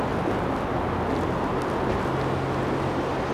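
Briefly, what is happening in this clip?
Steady outdoor ambience of light rain over a wooded valley, an even wash of noise, with a faint low hum coming and going.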